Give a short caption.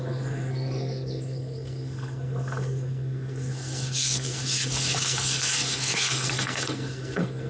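Carbon fishing pole being shipped back and broken down by hand.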